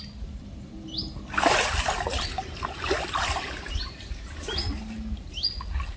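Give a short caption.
Lake water splashing and sloshing in the shallows as a large carp is held and released by hand, in several spells of splashing. Small birds chirp throughout.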